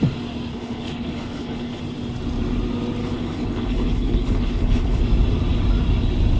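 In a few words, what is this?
car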